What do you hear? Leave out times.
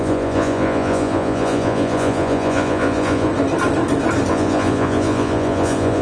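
Two-lane sandwich biscuit machine running: a steady rapid mechanical clatter of many fine ticks over a continuous machine hum.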